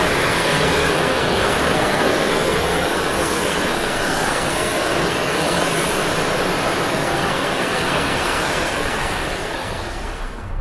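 Rolls-Royce Trent 1000 jet engines of an ANA Boeing 787-9 during its landing roll on a wet runway: a steady rush with a faint high whine that slowly eases and cuts off about ten seconds in.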